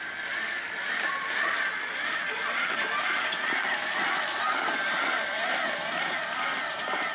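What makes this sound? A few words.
RC truck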